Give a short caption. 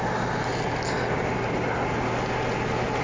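Steady low hum with a faint even hiss: kitchen room tone, with no distinct sound standing out.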